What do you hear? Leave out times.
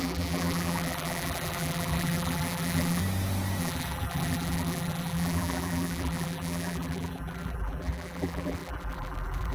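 Iarnród Éireann 22000 Class InterCity diesel railcar pulling slowly into the station.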